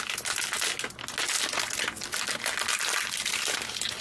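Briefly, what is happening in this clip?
Plastic packaging of an inkjet cartridge crinkling and tearing as it is pulled open by hand.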